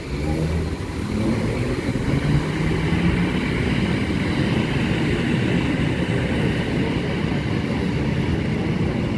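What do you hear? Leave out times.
EP2D electric multiple unit moving off from the platform.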